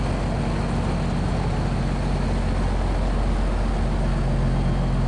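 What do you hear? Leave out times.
A sand-laden motor barge's diesel engine runs steadily at close range, with water churning along its hull.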